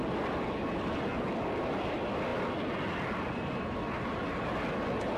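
Jet engines of a landing Boeing 727, a loud steady rushing noise.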